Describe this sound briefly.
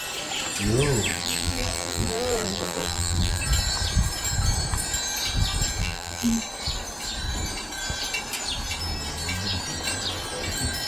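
Many small metal bells on the stupas' spire finials tinkling in the breeze, a continuous scatter of short, high rings overlapping one another.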